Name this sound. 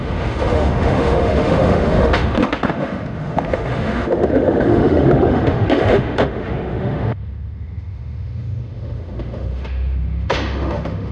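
skateboard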